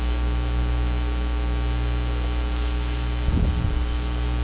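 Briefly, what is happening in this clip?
Steady electrical mains hum with a stack of even overtones, picked up by the recording setup.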